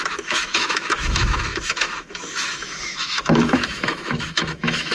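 Handling noises from working on the plastic chassis of a Traxxas X-Maxx RC truck: scattered clicks, taps and rubbing of plastic parts, with one louder knock about three and a half seconds in.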